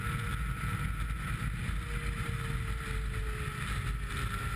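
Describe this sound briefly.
Snowmobile engine running at speed, with heavy wind rush on the microphone.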